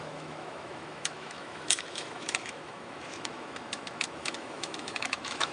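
Irregular light clicks and ticks, a sharper one a little under two seconds in and a quicker scatter of them in the second half, over a steady low background noise.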